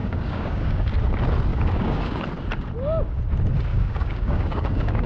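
Wind noise on the microphone and mountain bike tyres rolling over a dirt trail during a descent, with scattered clicks and rattles from the bike. A short rising-and-falling whoop comes about three seconds in.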